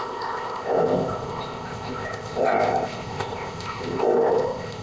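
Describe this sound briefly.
Dogs barking in a shelter kennel in irregular runs of short barks.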